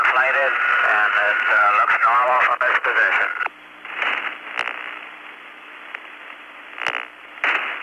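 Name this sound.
radio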